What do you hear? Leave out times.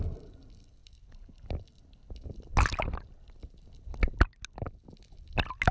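Underwater recording of a speargun firing.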